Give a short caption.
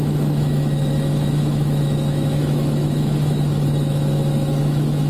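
Steady drone of a C-2A Greyhound's twin T56 turboprop engines and propellers, heard from inside the cockpit, with a strong low hum that holds constant throughout.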